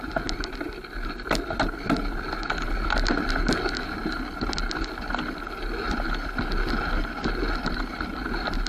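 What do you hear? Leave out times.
Mountain bike riding down a rough dirt forest trail: a steady rumble of tyres on the ground, with sharp knocks and rattles as it rides over roots and rocks.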